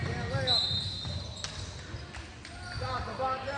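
A basketball bouncing on a hardwood gym floor during play, with players and spectators shouting in the hall's echo. A brief high squeak comes about a second in.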